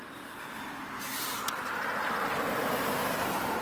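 A passing vehicle's road noise, swelling to a peak about three seconds in and then starting to fade.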